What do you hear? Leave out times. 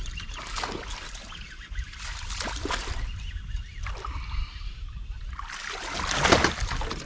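Wind rumbling on the microphone and water splashing as a hooked black bass is played and brought to the boat.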